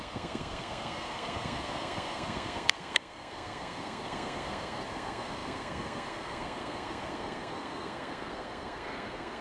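Surf washing onto a beach, with wind buffeting the microphone. Two sharp clicks come a little over two and a half seconds in, after which the noise settles to a steadier, slightly quieter wash.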